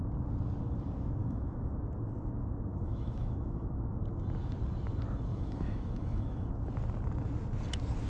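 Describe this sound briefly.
Old Town ePDL kayak's electric drive motor running, a steady low rumble with a faint hum.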